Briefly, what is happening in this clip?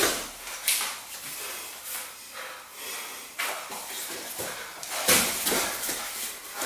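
Bodies grappling on vinyl-covered mats: bare feet and knees scuffing and thudding on the mat in an irregular string of scuffs and thumps.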